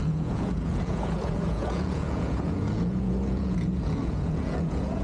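A motor engine running steadily and loud, with a constant low hum.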